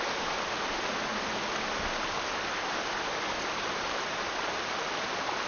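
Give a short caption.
Creek water rushing steadily over rocks.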